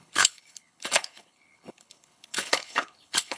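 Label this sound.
nitro engine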